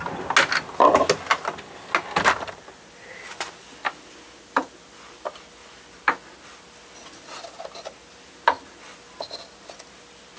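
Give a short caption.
MDF clamp pieces and their hardware being handled.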